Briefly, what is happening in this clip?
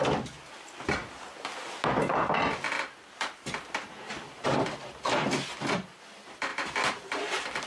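Irregular wooden knocks, clunks and scraping from an old wooden kitchen cabinet being taken apart by hand, its boards and panels worked loose and lifted off.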